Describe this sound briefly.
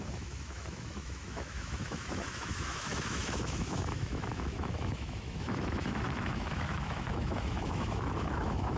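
Wind buffeting the microphone over a steady rush of noise, with frequent low rumbles.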